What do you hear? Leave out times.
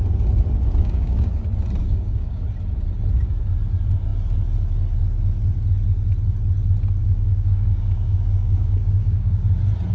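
Cabin sound of a 1966 Cadillac Fleetwood Brougham on the move: its 429 V8 and road noise make a steady low rumble.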